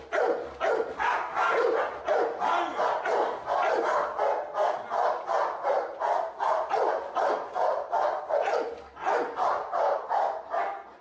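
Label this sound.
dog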